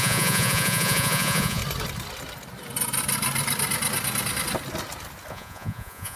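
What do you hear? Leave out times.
Miniature steam engine of a home-built Hornsby chain-crawler model running with rapid, rhythmic exhaust beats and a steam hiss.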